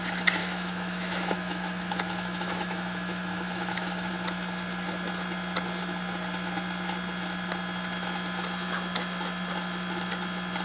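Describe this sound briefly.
Steady low electrical hum of aquarium equipment.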